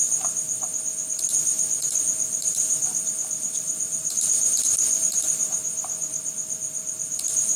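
Several sharp clicks of a computer mouse, spaced irregularly a second or so apart and often in quick pairs, as lines are picked one by one during a trim in a CAD drawing. A faint, steady, high-pitched pulsing hum runs underneath.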